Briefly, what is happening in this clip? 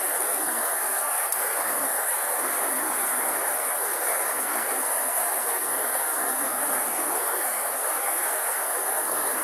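Steady rain falling on grass and leaves: an even, unbroken hiss, with a constant high-pitched hiss layered on top.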